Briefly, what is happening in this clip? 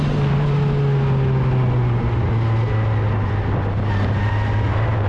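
Open-wheel single-seater race car's engine running hard, heard from the car itself.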